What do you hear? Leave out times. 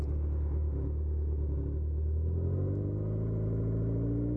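Kawasaki Z1000's inline-four engine through Black Widow race headers and Vance & Hines Urban Brawler mufflers with no silencers, very loud.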